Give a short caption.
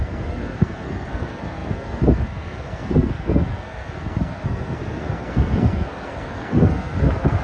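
Wind buffeting the microphone in irregular gusts over the steady rush of rough surf breaking on the beach.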